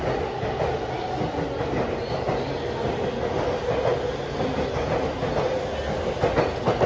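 JR East E231-500 series commuter train pulling out of the station and running past the platform, a steady rumble of wheels and running gear. A few sharp clacks of wheels over rail joints come near the end as the last car goes by.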